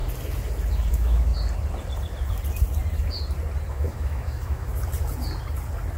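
Wind rumbling on the microphone, with a bird giving a short high chirp about every two seconds.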